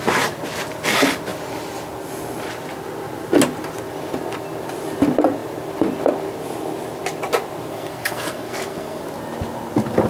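Aluminium cylinder head of a Honda R18 engine being worked loose and lifted off the block: scattered metallic knocks and clunks, a cluster of the sharpest about halfway through, over a faint steady hum.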